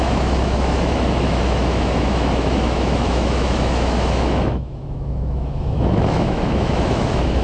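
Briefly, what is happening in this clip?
Loud, steady wind noise buffeting the microphone at the open door of a jump plane.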